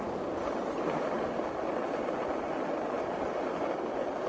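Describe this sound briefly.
Skateboard wheels rolling over rough asphalt: a steady rolling rumble, with an occasional faint sharp click.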